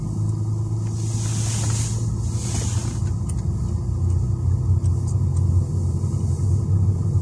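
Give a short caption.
A car being driven, heard from inside the cabin: a steady low engine and road rumble that builds a little.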